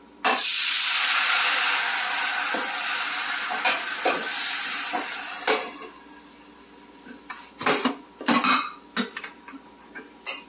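Hot oiled pan on the stove sizzling: the hiss starts suddenly and dies away over about five seconds. Near the end come a few light clinks and knocks of metal bowls and utensils.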